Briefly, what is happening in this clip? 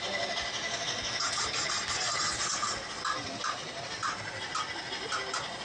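On30 model train running on its layout.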